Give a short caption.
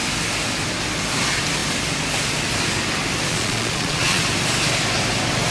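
Motorbikes and scooters running along a road, a steady engine and tyre noise over a constant outdoor hiss.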